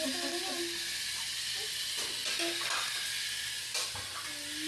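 Small battery-powered toy train running along its track with a steady whirring hiss. A few sharp clicks come around the middle, and a soft rising voice-like tone comes near the end.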